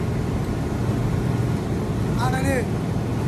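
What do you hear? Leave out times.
A road vehicle's engine and road noise drone steadily while driving at speed.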